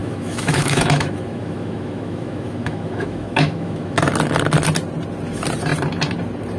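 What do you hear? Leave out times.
A deck of oracle cards being shuffled by hand.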